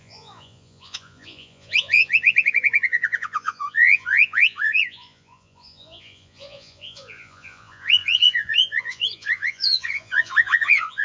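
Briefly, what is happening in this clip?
White-rumped shama singing.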